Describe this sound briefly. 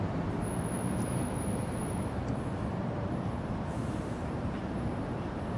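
Steady city background noise: a continuous hum of distant road traffic with no distinct events.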